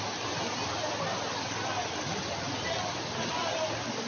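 A motor vehicle engine running steadily through a flooded street, a low hum under the voices of people around it.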